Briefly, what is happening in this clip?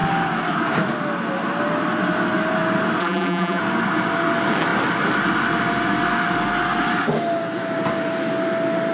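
SHARP EC-KP7F-A vacuum cleaner running with a polyester floral skirt drawn into its open hose pipe. The motor whine dips and recovers several times as the fabric chokes the airflow.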